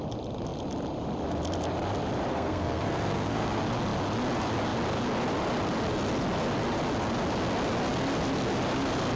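Off-road motorcycle engine running, loud and distorted, with a steady low hum under a heavy rasp. It grows louder over the first few seconds and cuts off abruptly near the end.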